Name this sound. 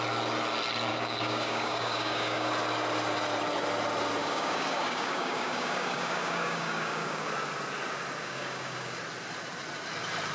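tractor engine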